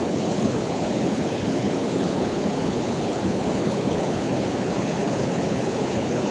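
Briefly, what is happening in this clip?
Shallow rocky stream rushing over stones: a steady wash of running water.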